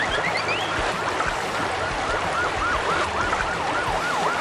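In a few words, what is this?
siren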